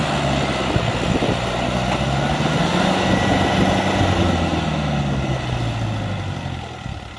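Kubota L4508 tractor's diesel engine running under load as the tractor works through deep mud, its pitch rising and falling slightly. The sound fades away near the end.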